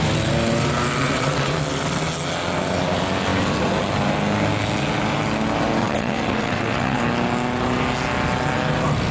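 Several pre-war race car engines running at once as the cars drive past on the track, their pitch rising and falling as they accelerate.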